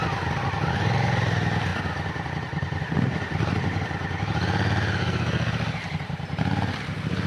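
Honda Africa Twin CRF1000L's parallel-twin engine running as the bike pulls away on a muddy dirt track, its revs rising and falling with the throttle.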